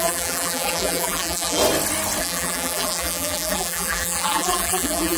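Water running from a wall tap in a thin stream and splashing onto a stone floor, a steady hiss that stops near the end as the tap is turned off.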